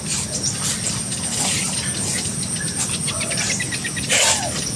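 Steady high-pitched drone of insects, with faint scattered ticks and one short, sharp call about four and a half seconds in.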